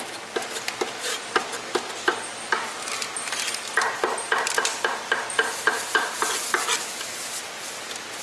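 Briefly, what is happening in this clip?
Chinese cleaver chopping cooked pig intestine on a wooden chopping board: a string of sharp knocks.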